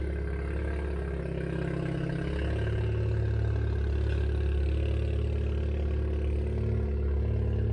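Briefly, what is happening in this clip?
Ford Fiesta ST engine running with a steady low exhaust note through a sports cat exhaust.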